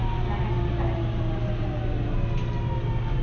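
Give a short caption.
Busan Metro 2000 series subway car heard from inside the car: the traction motors' whine falls steadily in pitch over a low running rumble as the train slows.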